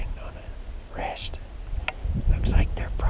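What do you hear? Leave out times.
Hushed whispering, with low wind rumble buffeting the microphone.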